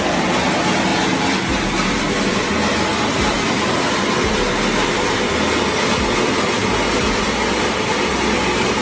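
FF pyro spark fountain burning, throwing a tall column of sparks with a steady, even hiss.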